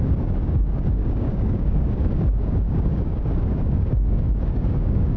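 Deep white noise: a steady, dense low rumble with little treble.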